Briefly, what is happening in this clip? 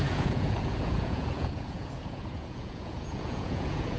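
Steady city traffic noise: a constant low rumble with a fainter hiss above it.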